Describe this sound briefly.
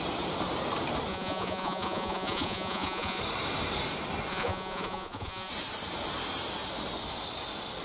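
A heritage passenger train hauled by steam locomotive 313.902 and diesel locomotive T211.042 rolls past close by, its coaches' wheels rumbling and clattering on the track.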